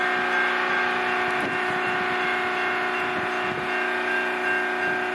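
Diesel locomotives of an approaching train running, a steady drone with several held tones.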